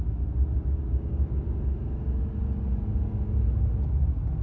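Duramax 6.6 L V8 turbodiesel in a GMC Sierra 2500 Denali pulling strongly under acceleration, heard from inside the cab as a steady low rumble with road noise. A fainter tone in it climbs gently and fades about four seconds in.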